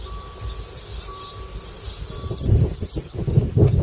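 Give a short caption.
Wind buffeting the microphone in gusts.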